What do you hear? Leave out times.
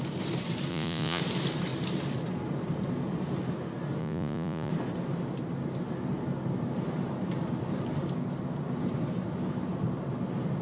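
A car driving, heard from inside the cabin: a steady low rumble.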